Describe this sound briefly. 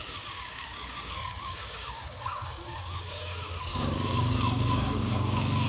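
Electric motor and gear drive of a 1/10-scale RC rock crawler whirring as it drives, changing in level with the throttle, with some rattling.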